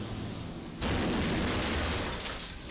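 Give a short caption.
Light traffic noise.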